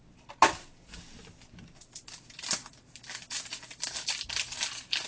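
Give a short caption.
Packs of 2022 Clearly Donruss football cards being torn open by hand, their wrappers crinkling, with the cards clicking and sliding against each other as they are handled: an uneven run of short rips, crackles and clicks.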